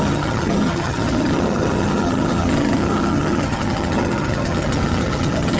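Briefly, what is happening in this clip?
Two-stroke engine of a Husqvarna TE150 dirt bike being ridden, revving up and down with the throttle.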